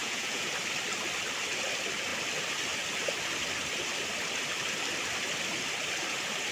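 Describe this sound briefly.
Small mountain stream flowing and splashing over rocks in a low cascade, a steady even rush of water.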